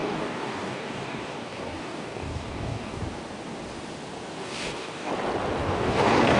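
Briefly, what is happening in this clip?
Sea waves breaking on a rocky shore.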